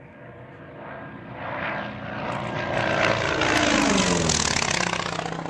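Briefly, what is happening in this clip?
An aircraft makes a fast, low pass.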